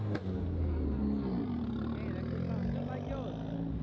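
Car engine running close by at low revs, its pitch drifting up and down as it is blipped, with one sharp click about a third of a second in.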